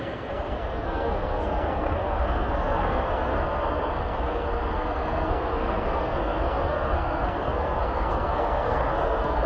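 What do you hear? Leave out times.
Jet airliner engines at takeoff thrust.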